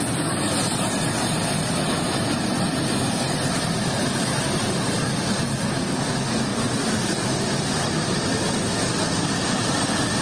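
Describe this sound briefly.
Steady jet roar from the SOLOTÜRK F-16 flying its display overhead, heard from a distance.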